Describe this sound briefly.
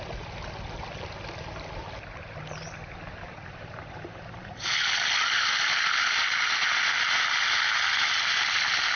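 Spiders sizzling and bubbling in a hot clay pan over a wood fire.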